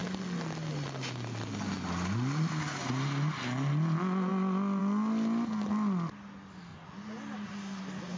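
Peugeot 106 rally car engine revving hard. The pitch falls as it lifts off about one and a half seconds in, then climbs in steps through gear changes, and the sound drops away suddenly about six seconds in. Near the end a second rally car's engine comes in louder.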